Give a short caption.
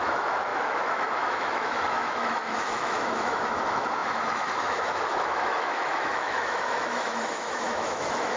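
Long freight train of hopper and goods wagons passing close by, its wheels rumbling on the rails.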